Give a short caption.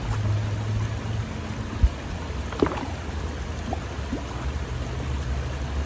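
Water running down a rocky garden stream and spilling over a small waterfall into a koi pond, a steady rushing trickle.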